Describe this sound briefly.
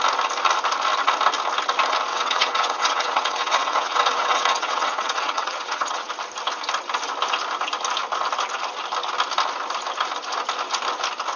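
Water running from the outlet of a drainpipe downspout and splashing into a puddle below: a steady, dense, fast patter.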